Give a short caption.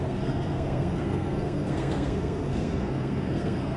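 New York City subway 5 express train running at speed through the tunnel, heard from inside the car: a steady loud rumble with a low hum and a few clicks from the wheels on the track.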